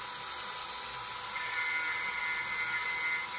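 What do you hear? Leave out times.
Handheld angle grinder running at a steady whine, its disc grinding the steel cutting edge of an ID card cutter die in repeated short passes, sharpening it.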